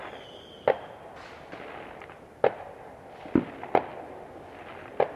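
Consumer fireworks going off around the neighbourhood: five sharp bangs spaced irregularly over a few seconds, two of them close together near the middle.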